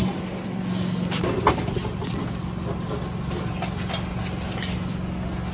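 A steady low engine hum, like an idling motor, with a few faint clicks and knocks over it.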